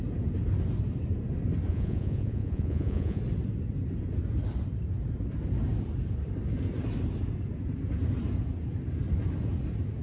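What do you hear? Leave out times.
Double-stack intermodal freight train rolling past: a steady low rumble of steel wheels on rail, with irregular clicks and knocks as the cars' wheelsets run over the track.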